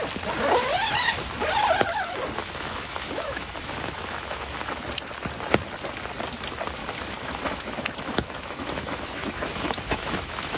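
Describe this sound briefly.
Steady rain falling, with scattered individual drops tapping distinctly.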